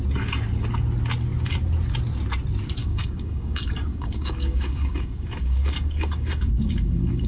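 A person chewing a mouthful of soft pot roast and baked potato, with many small wet clicks of the mouth, over a low steady hum.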